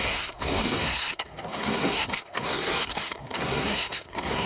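Drill press pre-drilling a hole in steel square tubing with a small bit: the steady hiss and grind of the bit cutting steel, broken by short pauses about once a second.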